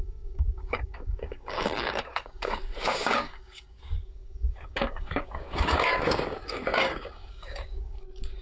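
Rustling and crunching of dry forest litter (pine needles and twigs), in two louder spells of a second or two each, with scattered snaps and clicks between them.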